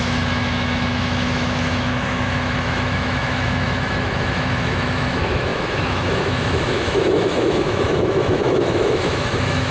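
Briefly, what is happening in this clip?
An engine running steadily with a low hum and faint steady whining tones.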